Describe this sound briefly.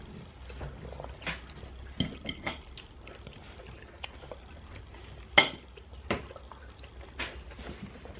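Cutlery clinking and tapping against plates during a meal: scattered separate clicks.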